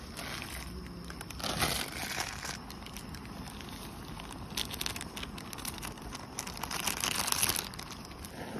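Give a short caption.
Instant ramyeon cooking in a stainless steel pot on a portable gas stove: the water boiling, with chopsticks stirring the noodles and clicking against the metal pot now and then.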